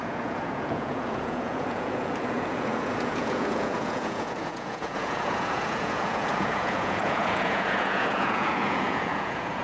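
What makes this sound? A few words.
engine rumble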